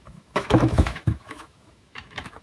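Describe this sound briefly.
A cat scrabbling and batting in a cardboard box: claws and paws scraping and tapping the cardboard, and a metal collar tag jingling, in irregular bursts.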